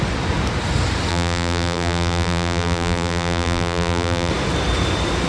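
SEPTA Silverliner IV electric multiple-unit train approaching, heard as a steady low rumble mixed with wind noise on the microphone. A thin, faint high tone joins about three and a half seconds in.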